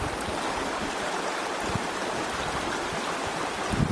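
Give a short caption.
Shallow, fast river rushing steadily over a rippled riffle close by, with a few brief low thumps scattered through.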